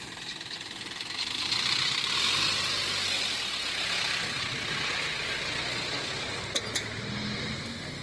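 A box truck's engine and tyres as it drives past close by, swelling to its loudest about two to three seconds in, then a steady engine hum continuing from the passing traffic.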